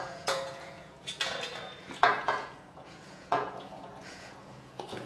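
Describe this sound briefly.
Metal cooking pot clanking and scraping against a steel bowl's rim as curry is tipped out of it: about half a dozen sharp, ringing clanks.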